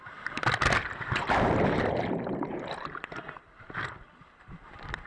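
Whitewater crashing and churning right at the raft's side as the inflatable raft plunges over a drop in a rapid. Sharp splashes just under a second in are followed by a loud rushing wash that lasts a couple of seconds and then fades, with smaller splashes later.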